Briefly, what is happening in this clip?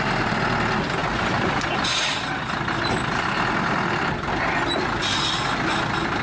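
Small dump truck's diesel engine running steadily under load with its bed tipped up while the soil load slides out the back.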